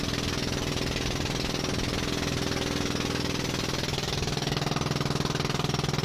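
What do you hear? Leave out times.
A bangka's single-cylinder inboard engine running steadily under way.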